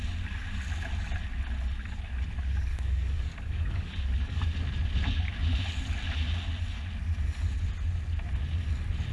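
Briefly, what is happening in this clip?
Wind buffeting the microphone in a steady low rumble, over the uneven rush and splash of water along a moving sailboat's hull.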